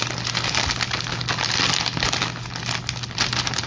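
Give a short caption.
Plastic pouch of dry cookie dough mix crinkling and rustling, with irregular crackles, as it is squeezed and shaken to pour the powder into a mixing bowl.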